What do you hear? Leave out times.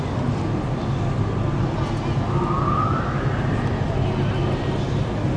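Steady low drone of the Diamond Princess cruise ship's engines running at the quay.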